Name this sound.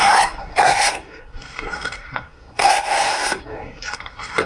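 scraping tool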